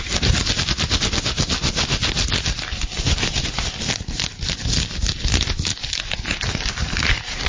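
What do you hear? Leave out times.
Disposable gloves rubbing together and brushing over a foam-covered microphone in fast, continuous strokes: a dense run of rubbing and scratching with dull bumps from contact with the mic.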